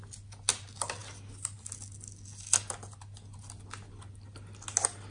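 Irregular small clicks and taps of fingers handling plastic flat-cable connectors and tape on a computer motherboard, a few sharper snaps among them, over a steady low hum.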